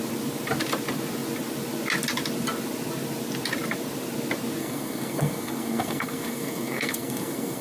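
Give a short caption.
Light metallic clicks and ticks at irregular intervals from a bolted perforated-metal-strip frame, part of a homemade Nitinol heat engine, being moved and shifted by hand. A faint steady hum runs underneath.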